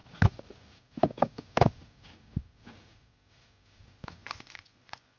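Irregular knocks, thumps and scuffs of a person clambering across the timber ceiling joists of a roof space, the two strongest thumps about a second and one and a half seconds in.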